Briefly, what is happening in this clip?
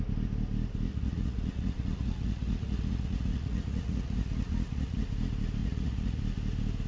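Motorcycle engine idling steadily.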